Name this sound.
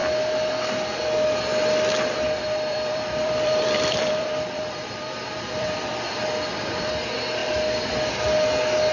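vacuum cleaner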